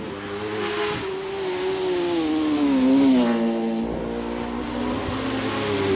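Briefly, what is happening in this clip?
Superstock racing motorcycle engines at high revs, with no commentary over them.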